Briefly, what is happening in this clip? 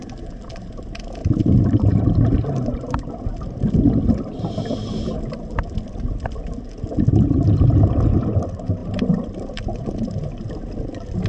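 Scuba diver breathing underwater through a regulator: a short hiss on each inhalation.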